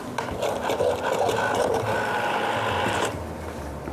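An old desk telephone being handled: a run of irregular clicks and clatter as the handset is lifted and the dial is worked, then a steady mechanical whirr of about a second, like a rotary dial spinning back, that stops abruptly.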